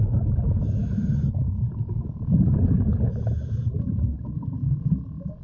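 Muffled underwater noise from a camera carried by a swimming freediver: a steady low rush of water, with two short bursts of hiss, the first about half a second in and the second about three seconds in.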